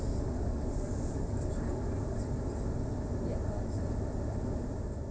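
Steady rumble of a Sydney Trains electric passenger train running along the line, wheels on the rails, heard from inside the carriage.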